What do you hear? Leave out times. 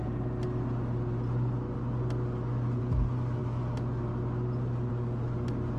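Commercial stand-on lawn mower's engine running steadily at working speed while it cuts grass, a constant low hum with no change in pitch.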